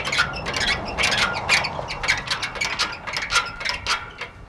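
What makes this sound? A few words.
tractor and rake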